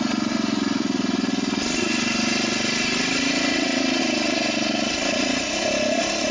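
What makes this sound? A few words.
lawn mower engine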